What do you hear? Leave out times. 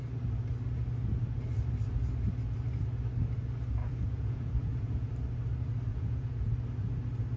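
A steady low rumble in the background.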